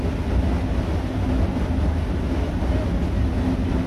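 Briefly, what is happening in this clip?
Wind buffeting the microphone over the rush of a cruise ship's churning wake.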